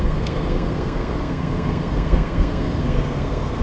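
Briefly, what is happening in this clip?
Outdoor ambience: wind rumbling and buffeting on the microphone over a low, steady hum of distant traffic, with a few faint clicks.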